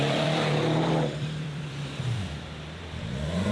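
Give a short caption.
Off-road 4x4 engines revving hard through deep mud, several sharp rises and falls in engine pitch, with the rushing noise of spinning tyres throwing mud.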